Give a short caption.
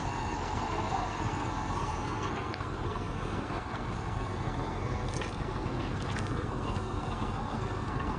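Engine of a truck-mounted water-well boring rig running steadily while it bores a tubewell, with a few light clicks.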